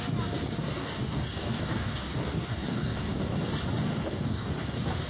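Moving passenger train heard from its own coach window: the steady rumble of the carriages' wheels running on the rails, heaviest at the low end, with a few faint clicks.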